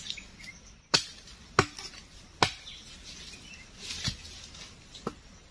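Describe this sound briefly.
A blade chopping into wood on a stump.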